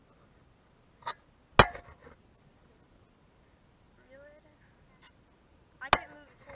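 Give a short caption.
A drop net being lowered and hauled up on its rope by hand.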